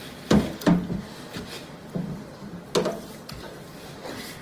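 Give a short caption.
Spatula stirring a dry flour, sugar and spice mixture in a plastic mixing bowl.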